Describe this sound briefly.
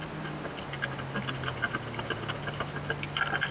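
Irregular light metallic clicks and taps as the parts of a 1980 Yamaha SR500 muffler, its perforated inner tube among them, are handled and fitted together.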